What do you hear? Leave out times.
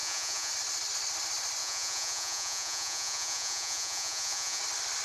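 Large sawmill band saw running steadily and cutting lengthwise through a mahogany log, with a continuous high-pitched saw noise as the blade passes through the wood.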